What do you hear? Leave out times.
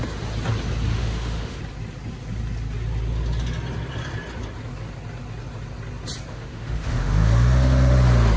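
Heavy diesel earthmoving machinery running, its engine working steadily.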